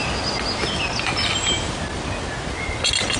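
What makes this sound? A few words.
birds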